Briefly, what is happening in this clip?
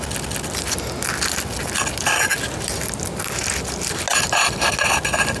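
A knife and a wooden fork scraping and clicking against a clay plate while cutting fried sausages.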